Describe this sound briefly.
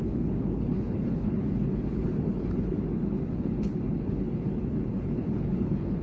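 Steady deep roar of a jet airliner's cabin in cruise flight: engine and airflow noise.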